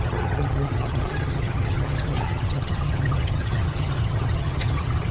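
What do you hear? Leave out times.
Water trickling and dripping steadily in a small lily-pad garden pond, over a steady low hum.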